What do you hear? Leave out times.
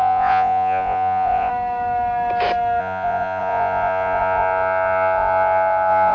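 Fire engine siren sounding as the engine approaches.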